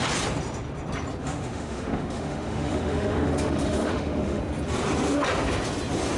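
Covered hopper freight cars rolling slowly through yard switches, their steel wheels clicking and clanking over rail joints and frogs, with several louder knocks.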